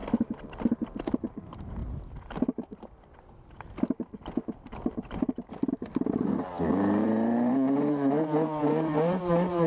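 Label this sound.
dirt bike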